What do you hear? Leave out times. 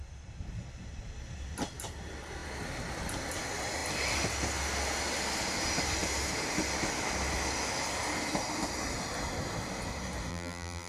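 A two-car JR Shikoku diesel railcar passing close by and running into the station.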